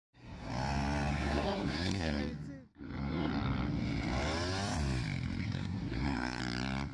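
Motocross bike engine revving hard as it races past, its pitch climbing and dropping again and again. The sound starts abruptly after a short gap and breaks off briefly about two and a half seconds in, where one shot cuts to the next.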